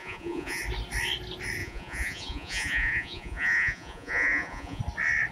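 Birds calling: a run of short, repeated calls, about two a second, loudest in the middle, over a low background hum.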